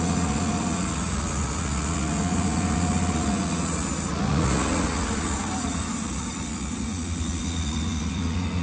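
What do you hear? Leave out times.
Cammed LS V8 marine engine running unevenly, its revs rising and falling several times with throttle blips.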